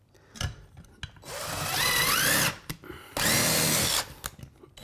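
Cordless DeWalt drill driving a screw at an angle through a steel shelf bracket into a wall stud: two runs of the motor, the first about a second long with its whine rising and falling, the second shorter. A light knock comes just before the first run.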